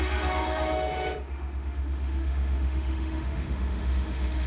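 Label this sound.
freight train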